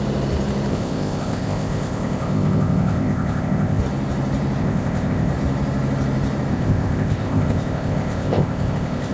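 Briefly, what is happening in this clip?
The factory-supercharged 312 cubic-inch V8 of a 1957 Ford Thunderbird F-code idling steadily.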